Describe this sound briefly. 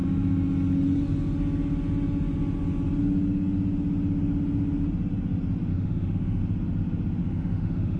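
Excavator's diesel engine running with a steady heavy rumble and a higher droning tone that comes and goes over it.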